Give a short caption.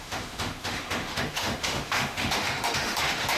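Audience clapping: a quick, uneven run of sharp claps.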